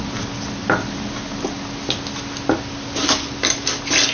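Light, irregular clicks and taps of small metal parts, the outer case and fittings of a Kodak Retina IIIc shutter, being handled by hand on a bench, about half a dozen over a few seconds.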